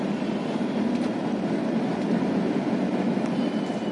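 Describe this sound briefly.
Steady low rumble of a car's engine and tyres while driving, heard from inside the cabin.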